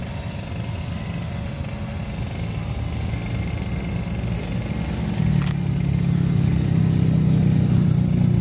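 A motor vehicle engine running steadily, growing louder about five seconds in, with one sharp click just after.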